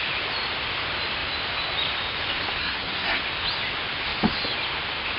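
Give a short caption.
Outdoor lakeside ambience.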